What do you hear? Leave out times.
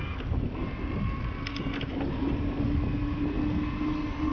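Trek Powerfly 4 e-bike's mid-drive motor whining steadily while riding, over tyre and wind noise, with scattered clicks and rattles.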